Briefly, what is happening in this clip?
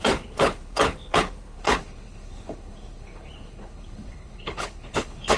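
A cleaver chopping on a plastic cutting board in sharp single strikes.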